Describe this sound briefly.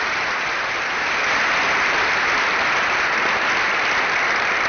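Large audience applauding, dense and steady.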